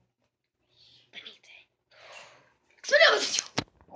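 A child's voice making soft breathy sounds, then about three seconds in a loud, sudden vocal burst lasting about half a second, followed by a sharp click.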